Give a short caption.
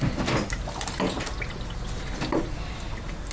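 A person sipping and swallowing water, with scattered small clicks and knocks as the drink is handled.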